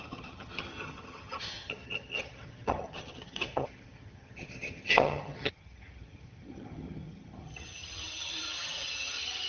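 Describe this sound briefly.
Elk antler worked by hand: irregular scraping and rubbing strokes with a few sharp knocks.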